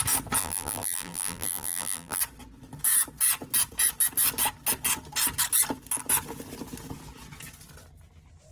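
Hamster gnawing on a metal water-bottle spout: a rapid run of sharp rasping clicks, about four to five a second, with a brief pause partway and stopping about two-thirds of the way through.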